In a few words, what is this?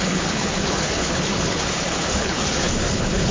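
rain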